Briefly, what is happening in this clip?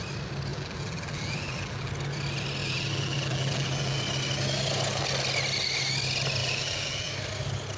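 Thunder Tiger Jackal 1/10-scale electric 4WD RC desert buggy driving on dirt.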